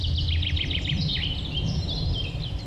a nightingale and other birds at the promenade